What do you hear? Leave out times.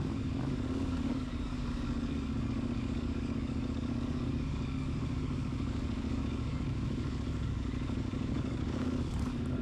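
A vehicle's engine running steadily while driving over a rough off-road track, with occasional knocks and clatter from the bumps.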